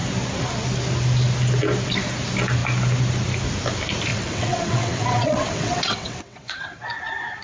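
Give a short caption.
Close-up eating sounds of fingers picking apart grilled cuttlefish and shrimp, and of chewing: scattered soft clicks and smacks.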